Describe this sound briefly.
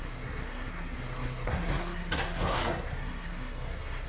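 Tractor engine running steadily while towing a trailer-mounted sawmill slowly out of the shop.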